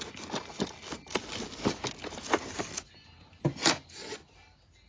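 Hands handling a plastic-wrapped tool set in its case: a quick run of crinkling, rubbing and small clicks for about three seconds, then two sharp knocks.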